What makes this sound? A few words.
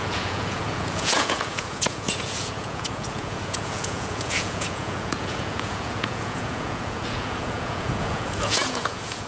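tennis ball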